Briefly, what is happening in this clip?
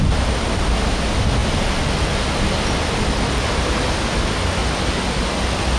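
Steady, even hiss of outdoor background noise with no distinct events.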